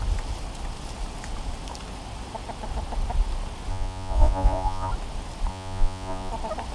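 Domestic hens clucking softly in short groups of calls, twice in the middle part, over a low rumble.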